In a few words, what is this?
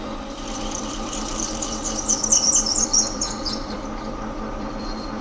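lathe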